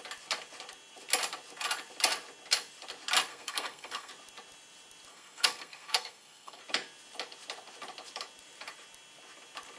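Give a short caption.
Irregular light metal clicks and clinks as the spindle nut is threaded by hand onto a floating rear axle's spindle, the nut and the spindle-nut socket knocking against the steel hub.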